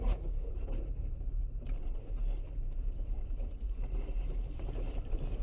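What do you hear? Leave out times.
4WD driving slowly over a rough, overgrown bush track, heard from inside the cab: a steady low engine and tyre rumble, with scrub brushing against the body and occasional knocks and rattles.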